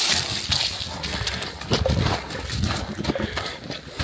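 A dog running back through long grass and brush: its footfalls rustle the vegetation close by, with its breathing and snuffling near the microphone.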